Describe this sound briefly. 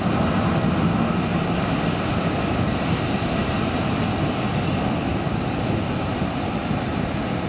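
Airliner engines running on the airfield: a steady rumble and rush of engine noise with a faint steady high whine.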